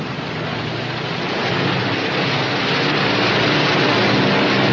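A P-61 Black Widow's twin Pratt & Whitney R-2800 radial engines are running during the landing roll after touchdown. It is a steady, noisy engine sound with a low hum, and it grows a little louder about two seconds in.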